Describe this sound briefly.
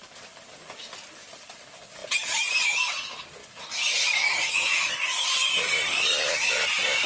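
A young pig squealing loudly and shrilly as it is grabbed and held by hand, the distress cries of a restrained pig.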